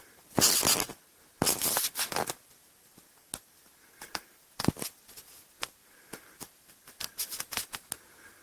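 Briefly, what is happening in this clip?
Footsteps crunching through dry leaf litter and twigs on the forest floor: irregular rustling bursts with a few sharp snaps between them.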